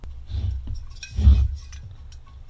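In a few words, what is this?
screws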